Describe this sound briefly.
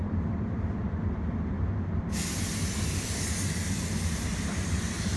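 Air spray gun hissing as clearcoat is sprayed, over the steady hum of the spray booth's fans.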